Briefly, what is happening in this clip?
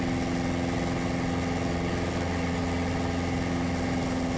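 Piper PA-28 Warrior's four-cylinder Lycoming engine and propeller running steadily at a constant pitch in flight, heard from inside the cockpit.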